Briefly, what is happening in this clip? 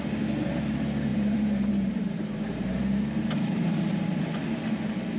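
A 4x4's engine heard from inside the cab while crawling slowly over rock.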